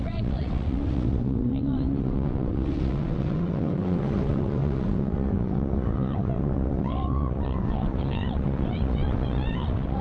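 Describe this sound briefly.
A Sea-Doo personal watercraft running at speed, its engine note rising and falling, with water spray rushing past the hull.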